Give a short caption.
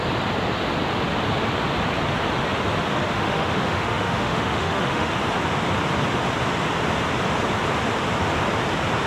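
Mountain stream rushing over rocks and boulders: a steady, unbroken rush of water.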